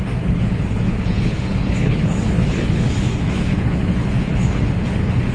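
Steady low rumble of room background noise with no speech, even in level throughout.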